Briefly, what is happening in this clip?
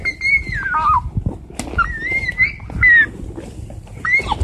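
A person making high, squeaky whistle-like calls in imitation of birds.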